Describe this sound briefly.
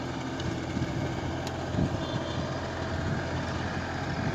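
Small Captain 8G 4x4 diesel mini tractor's engine running steadily while pulling a plough through the soil.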